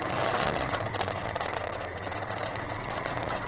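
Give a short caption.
Side-by-side off-road vehicle's engine running steadily at low speed while crawling over rock, heard from inside the open cab with faint rattles.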